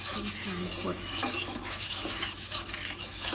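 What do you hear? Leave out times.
A wooden spatula stirs sugar into a milky liquid in a rice cooker's inner pot, scraping and swishing steadily.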